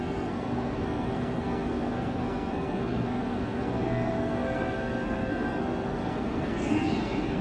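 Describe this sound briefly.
SMRT C151 metro train running into an underground station and slowing to a stop, with a steady rumble and hum.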